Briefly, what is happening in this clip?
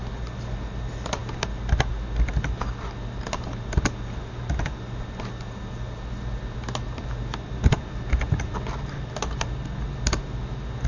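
Computer keyboard typing: faint, irregular runs of keystrokes with short pauses between them.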